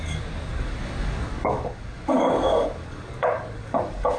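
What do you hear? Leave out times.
Glazed ceramic lamp base and its brass socket fitting being handled on a tabletop.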